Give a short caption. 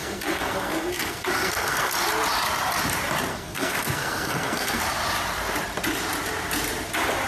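Cyclone Magnum mini 4WD car whirring and rattling around a plastic track.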